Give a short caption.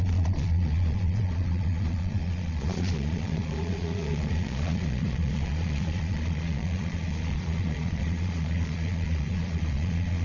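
NefAZ city bus heard from inside the cabin: a low rumble of engine and road noise while it drives.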